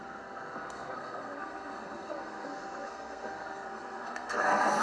Sound effects > Vehicles
tram sounds emmanuel 1
line, tram